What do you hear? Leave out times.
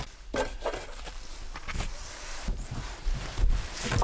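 Handling noise as camping gear is moved about: stainless steel containers knocked and clinked as they are set down on wicker baskets, with rustling between many sharp knocks.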